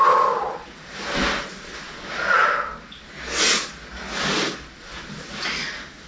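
A person breathing hard while exercising: a strong, effortful exhale at the start, then softer breaths about once a second.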